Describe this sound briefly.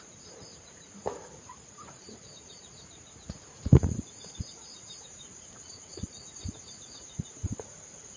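Crickets chirping in a steady high-pitched chorus with pulsed, repeating chirps. A few soft knocks come through.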